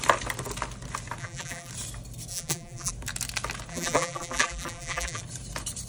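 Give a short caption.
Blocks of dyed gym chalk being crushed and crumbled by hand: a dense run of soft crunches and crisp crackles, with sharper snaps now and then. A steady low hum runs underneath.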